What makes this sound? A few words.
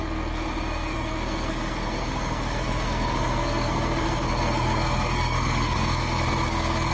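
tractor engine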